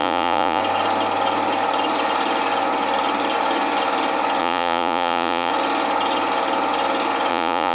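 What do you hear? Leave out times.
Bandsaw running with a steady hum while its blade cuts through a thick block of wood; the hiss of the cut comes and goes as the piece is fed and turned.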